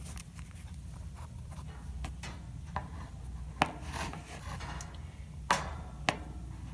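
A handful of sharp clicks and taps, the loudest about four and six seconds in, over a steady low hum.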